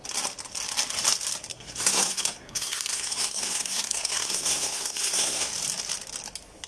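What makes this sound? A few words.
plastic packaging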